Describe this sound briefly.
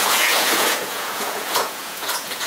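Scissors cutting and scraping at the packing tape on a cardboard parcel, with the box rustling and scratching under the hands.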